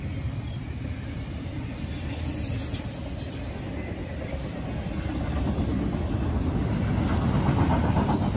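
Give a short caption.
Diesel freight train passing close by.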